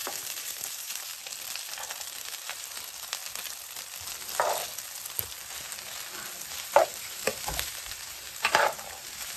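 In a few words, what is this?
frying pan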